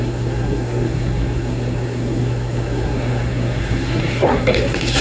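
Steady low hum in a small room, with a few faint clicks near the end.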